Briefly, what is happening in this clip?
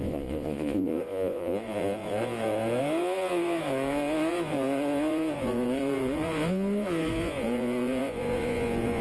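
1979 Suzuki RM125's two-stroke single-cylinder engine, heard from the rider's helmet, revving up and down constantly as the throttle opens and closes through the turns and straights, with wind rushing over the microphone.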